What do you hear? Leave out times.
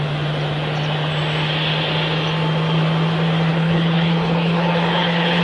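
Jet airliner engines: a rushing noise that slowly grows louder, with a low hum rising steadily in pitch.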